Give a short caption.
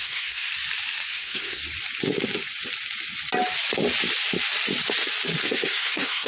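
Onion and ginger-garlic masala sizzling in hot oil in a metal kadai.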